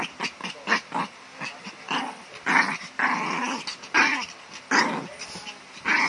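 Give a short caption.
Small shaggy dog growling in a rapid string of short play-growls while wrestling with a hand.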